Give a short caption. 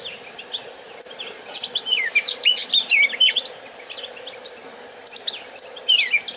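Male common linnet singing.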